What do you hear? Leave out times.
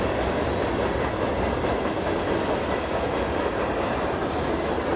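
Freight train cars, boxcars and pole-loaded flatcars, rolling past close by: a steady, unbroken rumble and rattle of steel wheels on rail.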